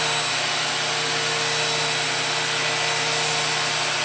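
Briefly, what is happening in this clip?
Vacuum cleaner driving a Flowbee haircutting attachment, switching on with a quickly rising whine that settles into a loud, steady hum and rush of air.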